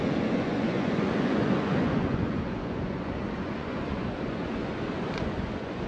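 Steady rush of ocean surf breaking on a beach, with wind buffeting the microphone; a little louder for the first couple of seconds, then settling.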